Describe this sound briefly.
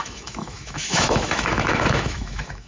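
Miniature dachshund's claws clicking on a tiled floor as it walks.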